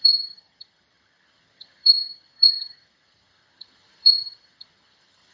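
Piezo buzzer giving short, sharp high-pitched beeps, four loud ones at uneven intervals, each ringing out briefly, with fainter ticks about once a second between them.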